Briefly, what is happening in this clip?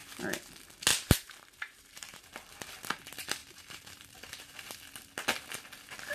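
Plastic wrapping crinkling and crackling as it is pulled open by hand, in irregular sharp crackles.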